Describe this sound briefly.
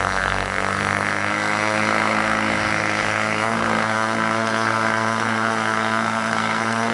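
OS Max 2.5 cc (.15 LA) two-stroke glow engine, just started with an electric starter, running fast with its propeller spinning.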